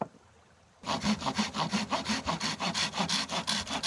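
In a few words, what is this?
hand saw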